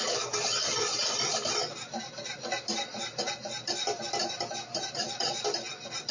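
Wire whisk beating pastry cream in a stainless steel saucepan, its wires rattling and scraping against the pot's sides and bottom in quick, continuous strokes. The cream is whisked without stopping as it heats, to keep the bottom from burning.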